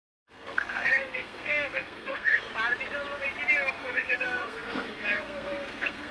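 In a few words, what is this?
phone voice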